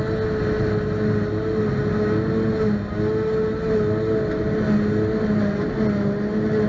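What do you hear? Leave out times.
Claas Jaguar 840 forage harvester running steadily under load while picking up and chopping grass for silage, with a tractor working alongside.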